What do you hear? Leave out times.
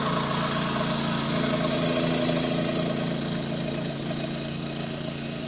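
Walk-behind two-wheel tractor's small petrol engine running steadily under load, driving a BladeRunner 60 brush-mower deck through dense weeds and vines.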